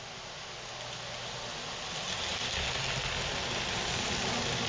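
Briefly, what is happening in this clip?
O scale model trains rolling past close by on metal track.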